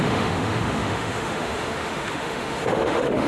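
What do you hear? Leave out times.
Steady rain with thunder.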